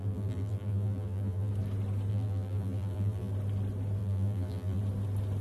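Semolina jalebi coils deep-frying in hot oil in a kadai: a steady sizzle with a few faint pops, over a steady low hum.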